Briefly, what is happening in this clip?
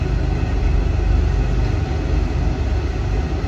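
Light clicks and knocks of a clip-on thermal device being fitted back onto a riflescope by its adapter.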